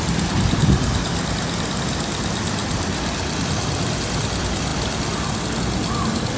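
Garden sprinkler on a hose spraying water in a steady hiss, over a steady low engine-like hum.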